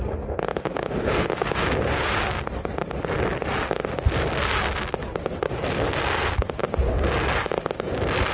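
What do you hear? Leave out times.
Large aerial fireworks display going off.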